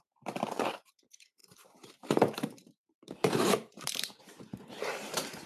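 A cardboard box being torn open: several short rips and scrapes, which run together into a continuous rustle near the end.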